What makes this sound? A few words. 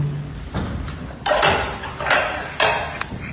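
stage props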